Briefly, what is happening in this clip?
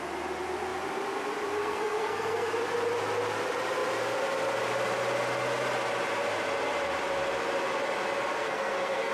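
Mahindra Thar's 2.5-litre four-cylinder turbodiesel pulling hard on a chassis dyno. Its note rises steadily in pitch and loudness as the revs climb.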